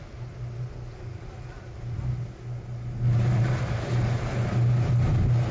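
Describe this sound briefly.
Pontoon boat's motor running under way, a steady low hum mixed with the rush of wind and water.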